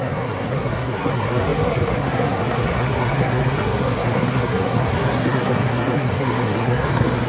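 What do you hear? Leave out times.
Trane two-stage gas furnace running on low fire: the gas burners are lit, and the variable-speed inducer and the blower fan are running.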